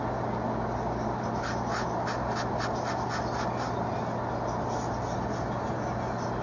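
A flat bristle brush with oil paint stroking across textured canvas: a run of short scratchy strokes, about four a second, for a couple of seconds, then a few fainter ones, over a steady low hum.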